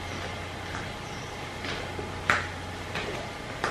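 Tarot cards being laid down one by one onto the table: four short soft snaps spaced about half a second apart in the second half, the second the sharpest, over a faint steady hum.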